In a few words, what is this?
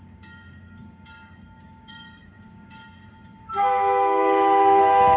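train horn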